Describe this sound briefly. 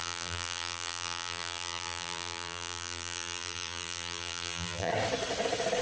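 Chicken masala sizzling in a non-stick frying pan as boiled red kidney beans are tipped in from a plastic bowl.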